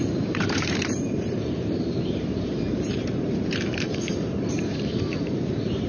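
Scattered light clicks and rattles of small toy cars being handled and picked out of a cardboard box of toys, over a steady low outdoor background noise.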